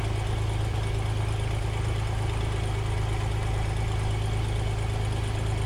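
Cessna 182RG's six-cylinder Lycoming O-540 engine idling on the ground, a faint, steady low drone.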